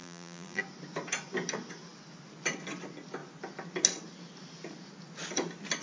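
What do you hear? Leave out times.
Scattered light metal clicks and knocks, about a dozen, as a Trac Vac 470 leaf-vacuum chute and its bracket are shifted by hand into position on a mower deck.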